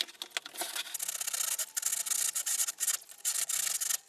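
Japanese flush-cut pull saw, using its rip teeth, sawing along the grain of a pine box side in quick back-and-forth strokes, a dry rasping that comes in several stretches with short pauses between them.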